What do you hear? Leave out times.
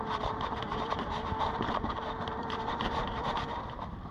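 Electric mountain bike's motor whining steadily under pedal assist over the rumble of tyres on a dirt trail, with many small rattles and clicks from the bike.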